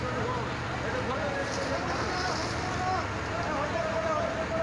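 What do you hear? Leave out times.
Indistinct voices talking over a steady rumble of engines and traffic.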